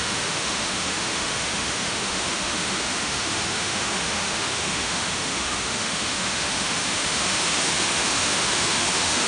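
Steady rush of water falling down the cliff face of Asik-Asik Falls into its pool, growing a little louder near the end.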